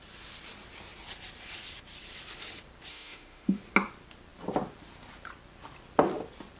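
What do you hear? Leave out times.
Paper towel rubbing over a wooden spinning top as Danish oil is wiped on, a run of soft scrubbing strokes.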